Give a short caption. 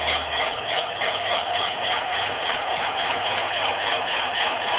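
ESU LokSound decoder's GE Dash 9 diesel prime mover sound from an HO scale model, played through an ESU 50348 passive-radiator speaker: the engine running steadily with a rapid, even rhythmic beat.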